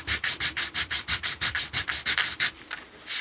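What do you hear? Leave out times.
A model car grille being hand-sanded on 180-grit sandpaper.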